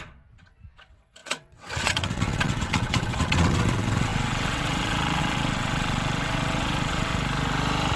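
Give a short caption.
Pobeda petrol generator's single-cylinder four-stroke engine (168F/170F type) being pull-started. A few uneven knocks of cranking.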